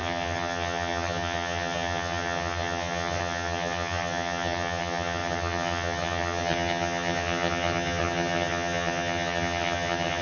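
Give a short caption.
John Deere 3038E compact tractor's three-cylinder diesel engine running steadily at a constant speed, driving the PTO sprayer pump as it flushes clean water through the spray lines.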